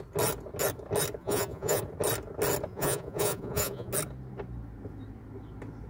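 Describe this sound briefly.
Hand ratchet wrench clicking as it is worked back and forth on a fastener of a car's cabin filter housing: a few scattered knocks.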